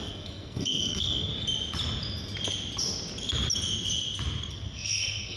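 A basketball bouncing on a hardwood gym floor, a few sharp thuds, with the loudest about half a second in and about three seconds in. Players' sneakers squeak on the court throughout.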